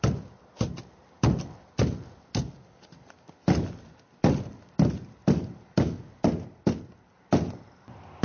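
Claw hammer striking along a sailboat deck, chipping up wet balsa core from under the removed fiberglass skin: a rapid, uneven series of knocks, about two a second, with a short pause around three seconds in.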